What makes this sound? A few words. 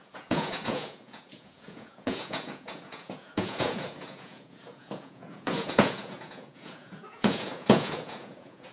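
punch bag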